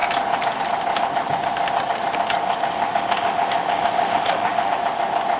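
Typing on a computer keyboard: a quick, irregular run of light key clicks over a steady faint tone.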